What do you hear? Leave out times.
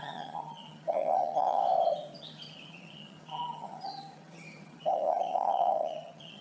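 Spotted dove (derkuku) cooing a repeated phrase.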